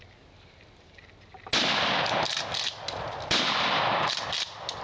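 Two blasts from a Remington 870 pump-action 12-gauge shotgun, about 1.7 s and 3.3 s in, each ringing on for most of a second before dying away.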